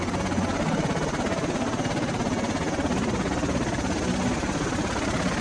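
V-22 Osprey tiltrotor running on the ground with its proprotors turning, a rapid even beat from the blades over a steady high whine from its turboshaft engines.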